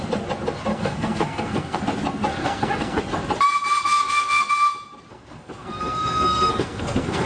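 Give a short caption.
Steam traction engine running as it passes close by.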